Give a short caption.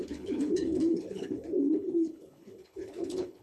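Newly paired racing pigeons cooing almost without a break.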